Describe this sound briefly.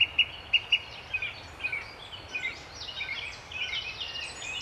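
A small bird singing over a steady background hiss.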